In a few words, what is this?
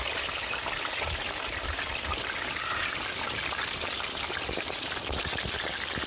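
frying fish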